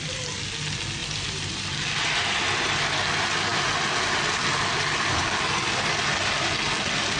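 Spiced potato cubes sizzling in hot oil in a non-stick frying pan as ground spinach purée is poured onto them from a blender jug. The sizzle is a steady hiss that grows louder about two seconds in and then holds.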